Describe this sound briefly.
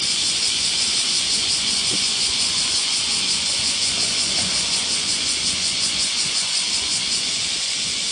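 High-pitched insect chorus: a steady, shrill drone with a fast, even pulse.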